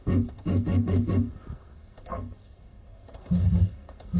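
Shapeoko CNC router jogged down in small steps: a quick run of five short stepper-motor buzzes, each with a click, in the first second and a half, then a few more about three and a half seconds in. The steps lower the bit toward the touch probe.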